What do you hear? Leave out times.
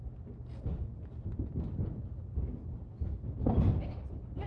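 Aikido practitioners' bodies hitting the mat as they are thrown and take breakfalls.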